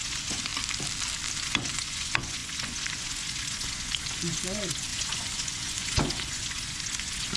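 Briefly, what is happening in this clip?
Chopped onions, bell peppers, tomatoes and green onions sizzling steadily in a hot pan, with occasional sharp knocks against the pan.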